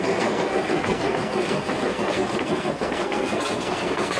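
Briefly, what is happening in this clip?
Polson Logging Co. No. 70, a 2-8-2 logging steam locomotive, working under way, its exhaust chuffing from the stack in a quick, steady rhythm, heard up close from aboard the engine.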